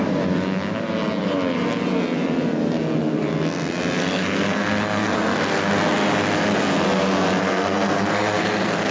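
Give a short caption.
Four-stroke racing motorcycles with bored-up 130cc engines passing at full throttle.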